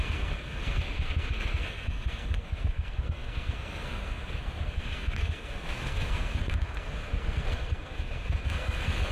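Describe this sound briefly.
Mountain bike descending a dry, rocky dirt trail: wind buffeting the microphone over the rumble of the tyres and bike on dirt.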